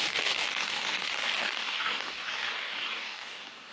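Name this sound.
footsteps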